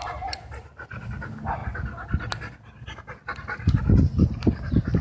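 Dogs panting hard during tug-of-war play, the panting becoming louder and quicker in the last second and a half.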